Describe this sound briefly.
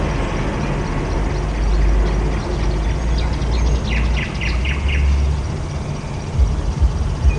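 Night-time outdoor ambience.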